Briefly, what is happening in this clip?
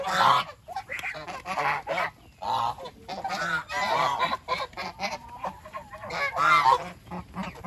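A flock of domestic geese honking and calling.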